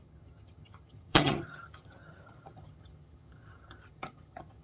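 A plastic card scraper faintly scraping and clicking as it mixes car body filler with hardener on a plastic tray lid, with one sharp knock about a second in.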